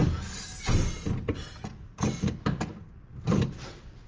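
Brake pedal of an Isuzu MU-X being pressed repeatedly after a front brake pad change, giving a series of about six knocks and clunks over four seconds at an uneven pace.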